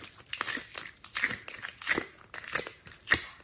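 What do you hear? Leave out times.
Soft modelling clay being crumpled and squeezed by hand, giving close-up crackling.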